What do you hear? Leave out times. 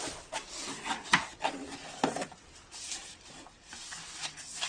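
Cardboard box and paper instruction manual being handled: rustling and scraping in uneven bursts, with scattered light knocks and clicks.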